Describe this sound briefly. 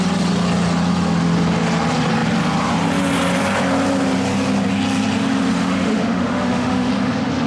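Several sedan race cars running flat out on a dirt speedway oval, their engines revving up and down with several pitches overlapping.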